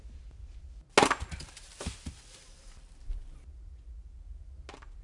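An axe strikes wood with a sharp crack, followed by splintering and a second, lighter strike about a second later. A short knock comes near the end, over a low steady hum.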